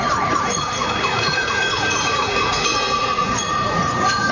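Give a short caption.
School rhythm band playing.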